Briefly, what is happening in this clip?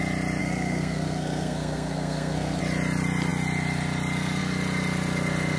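An engine running steadily without a break.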